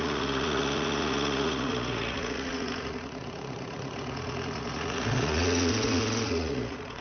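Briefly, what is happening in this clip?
VW 1.6-litre four-cylinder turbodiesel running at high idle.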